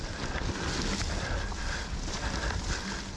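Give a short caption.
Mountain bike being ridden fast down a dirt woodland trail, heard from a camera on the bike: steady wind buffeting on the microphone mixed with the bike's rolling noise over the ground.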